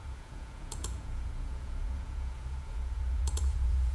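Computer mouse clicks: two quick double ticks, about a second in and again about three and a half seconds in, over a low hum that swells near the end.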